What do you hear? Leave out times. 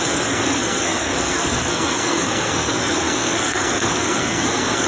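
Steady rush and patter of water in grouper fingerling nursery tanks: water running through the circulation pipes and splashing on the agitated tank surfaces.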